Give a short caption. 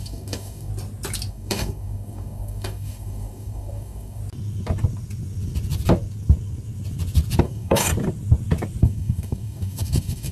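Metal tongs clicking and scraping against a small pot as a grapefruit is rolled in hot water, over a steady low hum.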